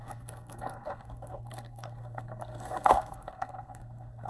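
Handling noise of small leather-and-canvas pouches being clipped together by their metal hardware: scattered light rustles and clicks, with one sharp click about three seconds in, over a steady low hum.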